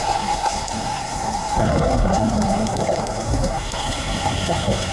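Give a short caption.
Muffled underwater sound through an action-camera housing.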